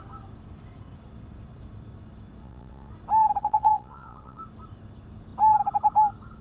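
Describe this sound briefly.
Zebra dove (perkutut) singing.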